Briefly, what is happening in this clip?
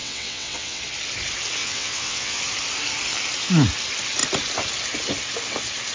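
Slices of beef tongue, shrimp and vegetables sizzling steadily on a tabletop hibachi griddle.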